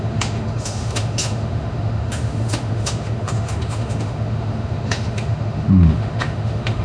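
A person eating snow crab legs: irregular sharp clicks of lips smacking and shell pieces cracking, with one short low "mm" of enjoyment about five and a half seconds in.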